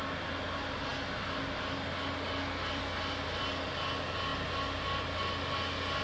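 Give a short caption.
A machine's engine running steadily under load while driving a 66-inch Brush Cat rotary brush mower.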